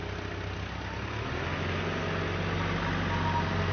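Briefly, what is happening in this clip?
John Deere compact tractor's diesel engine running steadily as the tractor carries a plywood sheet on its loader forks.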